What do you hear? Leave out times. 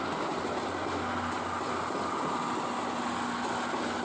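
Steam-hauled passenger train of C61 20 steam locomotive, DD51 diesel and five 12-series coaches passing close by, its wheels clicking over the rail joints in a steady clickety-clack.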